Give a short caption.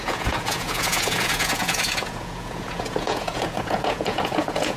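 Foil ration pouch crinkling and crackling in the hands as it is handled and opened, with sharp crinkles and clicks.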